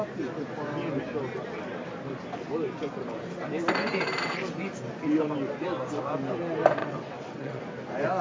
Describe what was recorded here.
two gentleman discussing television cables and what one of them ate at the party last night - schnitzel, potato and salad ...